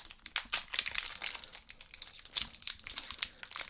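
Foil wrapper of a Pokémon booster pack crinkling and crackling in the hands as it is opened, with many quick, irregular crackles.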